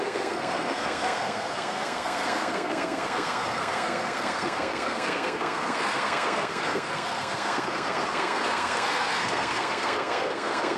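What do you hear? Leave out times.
Jet engines of an Airbus A319 (CFM56 turbofans) running as the airliner taxis.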